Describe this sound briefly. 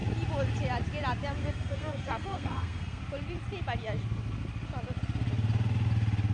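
Motorcycle engine running steadily while riding, heard from the pillion seat, with voices talking over it.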